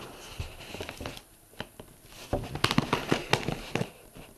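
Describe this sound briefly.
A cardboard delivery box being forced open by hand.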